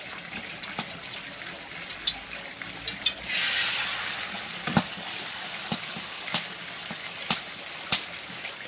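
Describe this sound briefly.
Beaten egg with chopped greens frying in oil in a wok.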